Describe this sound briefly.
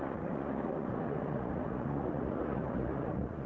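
Formation of military helicopters flying past overhead: a steady, dense drone of rotors and turbine engines.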